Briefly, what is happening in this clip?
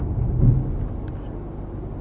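Car engine and tyre noise heard from inside a moving car, a steady low hum.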